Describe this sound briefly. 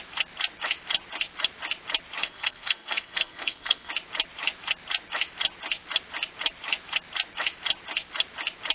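Clock ticking.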